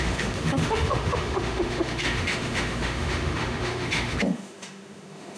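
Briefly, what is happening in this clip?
A dog panting while it plays.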